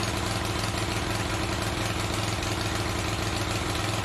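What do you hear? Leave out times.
Small gasoline engine of a Toro Wheel Horse 210-5 lawn tractor starting up on its first start after sitting for over ten years.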